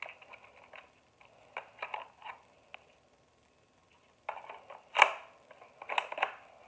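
Double Eagle P169 spring airsoft pistol being handled and its slide worked: light plastic clicks and rattles, then two louder sharp snaps about a second apart near the end.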